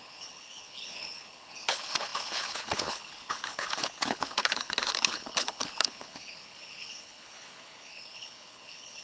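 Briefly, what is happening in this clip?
Night insects chirping steadily in the forest.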